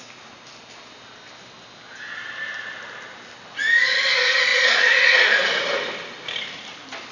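A horse whinnying: a short, quieter call about two seconds in, then a loud, long whinny starting about three and a half seconds in and lasting over two seconds.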